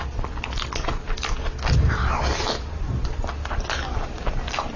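Close-miked chewing of a mouthful of chicken: a run of wet mouth clicks, with a low thud about two seconds in and another near the end.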